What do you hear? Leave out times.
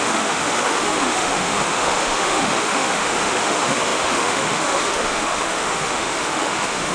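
A small mountain stream running.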